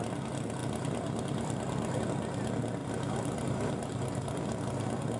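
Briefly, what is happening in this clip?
V8 engine of a NASCAR Canadian Tire Series 2010 Ford Fusion stock car idling steadily and loudly.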